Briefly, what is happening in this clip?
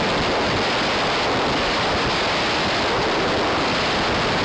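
Wind buffeting the microphone on a 21-foot Edge Marine Velocity LS jet boat running at speed, with the rush of water and engine blended into one very loud, unbroken noise.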